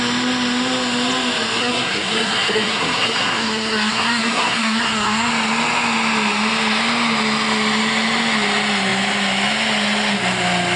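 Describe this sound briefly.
Turbocharged diesel engine of a John Deere pro stock pulling tractor running flat out under heavy load as it drags the sled.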